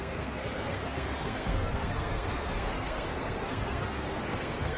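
Steady rush of muddy floodwater flowing down a village street, with wind buffeting the microphone.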